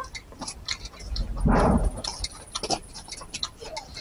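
Eating sounds: chewing and mouth clicks, with fingers mixing rice on a steel plate giving small scattered ticks. About a second in, one louder, noisy sound lasts about half a second.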